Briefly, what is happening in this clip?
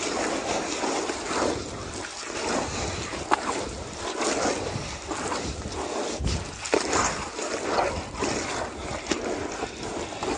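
Wet concrete mix being squeezed and kneaded by bare hands in a plastic tub: irregular wet squelching and sloshing, with the odd click of the tub.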